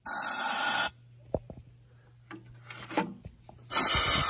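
Compressed air from an air-hose nozzle hissing into the spark-plug hole of a waterlogged Briggs & Stratton engine's cylinder to blow the water out: one short blast near the start and another starting near the end.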